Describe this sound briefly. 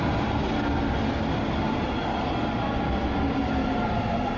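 Osaka Metro Midosuji Line subway train running along the platform: a steady rumble of wheels and motors.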